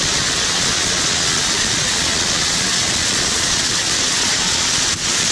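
Loud, steady rush of falling water, like a waterfall, with a brief dip near the end.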